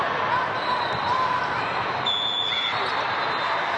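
Busy volleyball-hall ambience: crowd chatter and calls with the thuds of volleyballs being struck. A referee's whistle blows once, about two seconds in, for just under a second.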